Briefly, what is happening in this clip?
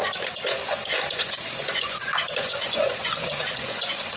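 Wet clay paste with soaked clay-pot pieces being stirred and squished in a bowl: a dense, irregular run of sticky clicks and crackles.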